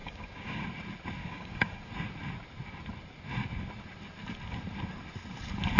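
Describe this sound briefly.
Mountain torrent rushing around the wading angler, a steady low rumble of moving water. Three sharp clicks stand out.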